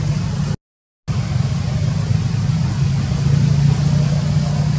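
Steady low mechanical rumble, broken by a sudden silent gap of about half a second roughly a second in.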